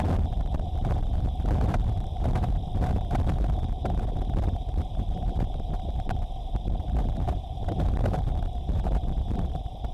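Tropical-storm squall: strong gusting wind buffeting the microphone as a heavy low rumble, with driving heavy rain and scattered light ticks.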